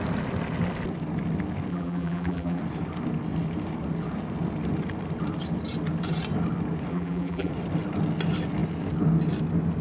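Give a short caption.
Anchovy, coconut paste and green mango simmering down in an aluminium pot over a wood fire: steady sizzling and bubbling.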